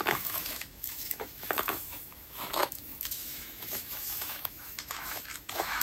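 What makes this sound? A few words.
hairbrush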